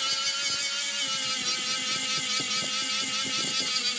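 Angle grinder running with a steady whine as its flap disc grinds rust off a flat steel blade.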